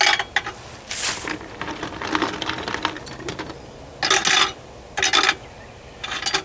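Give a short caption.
Pieces of scrap lead sprue dropped by hand into a Lee Production electric lead-melting pot, clinking irregularly against the steel pot and each other as it fills.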